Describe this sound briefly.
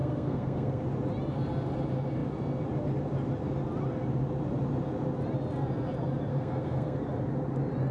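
Steady in-flight cabin noise of an Airbus A320neo.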